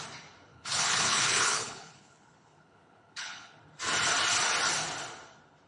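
Plastic moulding machinery giving off loud bursts of hissing, four in all, each half a second to a second and a half long, with quieter gaps between.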